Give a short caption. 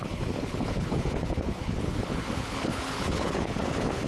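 Boat travel lift's engine running as it drives slowly along carrying a sailboat in its slings, with gusts of wind buffeting the microphone.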